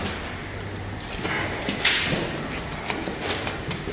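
Hand tool working on a car's brake caliper guide-pin bolts: a few irregular metallic clicks and scrapes, the clearest about two seconds in and again near the end, over steady workshop room noise.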